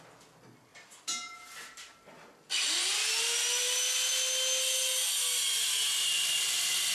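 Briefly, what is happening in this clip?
Knocks and clunks as a steel gas bottle is lifted and set down on the bench.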